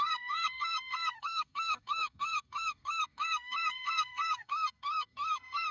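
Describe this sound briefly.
Herring gulls calling.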